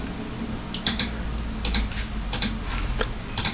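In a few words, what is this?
computer mouse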